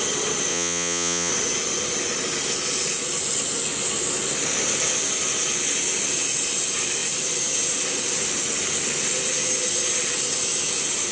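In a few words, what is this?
bandsaw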